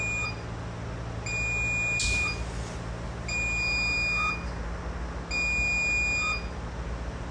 Soundscapes > Indoors
Meat cooler Alarm
I dont know why, but inside the Meat cooler, it makes this beeping while I do inventory audits. recorded with my iphone
alarm, appliances, refrigerator